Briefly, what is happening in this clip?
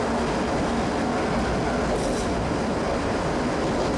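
Ex-JNR KiHa 30-series diesel railcar running along the line, heard inside its driver's cab: a steady engine and running-gear rumble with a constant hum and the wheels on the rails.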